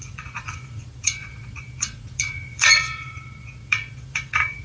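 A scattered series of light metallic clicks and clinks as a small screwdriver works the screw on a lamp socket seated inside a nickel-plated metal shade. The shade rings briefly after the harder taps, with the loudest clink about two and a half seconds in.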